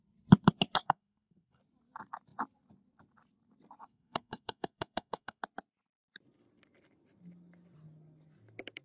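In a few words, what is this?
hammer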